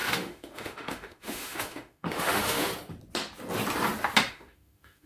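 Handling noise: irregular rustling and knocking, with a sharp click at the start and another about four seconds in.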